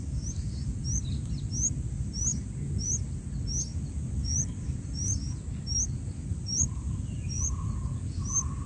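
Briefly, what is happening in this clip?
Bulbul nestlings' begging calls.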